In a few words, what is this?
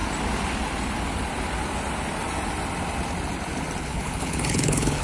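truck engine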